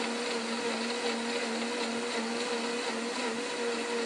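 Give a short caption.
Electric blender running steadily at full speed: a loud, even motor hum over a dense churning noise, with no change in pitch.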